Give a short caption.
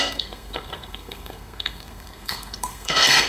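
A metal knife and fork scraping and clinking on a plate while a cheesy baked potato with beans is cut up, in about five short, loud scrapes. Quieter chewing comes between them.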